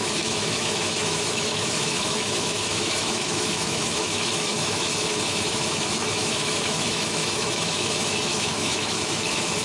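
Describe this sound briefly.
Breaded cutlets frying in oil in a pan, giving off a steady sizzle.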